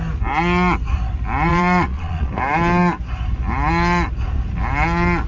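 Mooing: seven short rising-and-falling moo calls in a row, about one a second.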